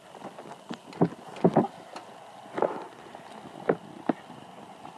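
A handful of short, sharp knocks at uneven intervals, about six in all, the strongest a little over a second in, over a low steady background.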